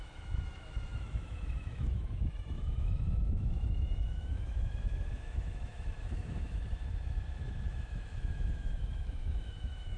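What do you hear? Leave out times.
2011 Ural Retro sidecar motorcycle's air-cooled boxer twin pulling away on the road, heard under a heavy low rumble.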